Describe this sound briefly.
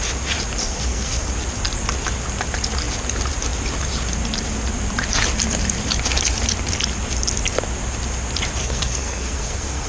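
Raccoon eating sunflower seeds and cracked corn right beside the microphone.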